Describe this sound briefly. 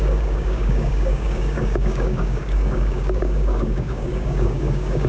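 Laser sailing dinghy under way: water washing steadily along the hull, under a constant low rumble of wind on the microphone, with a few small ticks and knocks.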